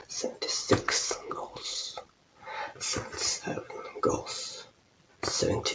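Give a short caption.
A man whispering softly and close to the microphone in short phrases with pauses between them, with a few light taps or scratches in between.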